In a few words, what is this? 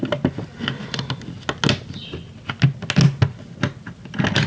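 Lego bricks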